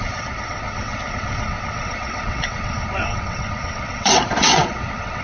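Three sharp metal clanks from a high-lift farm jack being handled and set down, the first two close together in the second half and the third near the end, over a steady low rumble.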